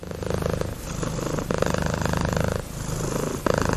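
A domestic cat purring, a fast steady rumble that swells and eases every second or so as it breathes in and out.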